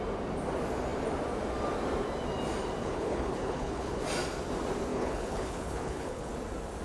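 Subway train running into the station on the near track: a loud, steady rumble of wheels on rail with faint thin squeals. A single sharp clank comes about four seconds in.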